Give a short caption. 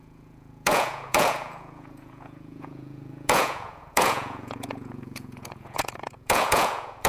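A 1911 pistol fired about a dozen times in rapid pairs, with short pauses between the pairs as the shooter moves to new targets. Each shot is loud and sharp, with a brief echo.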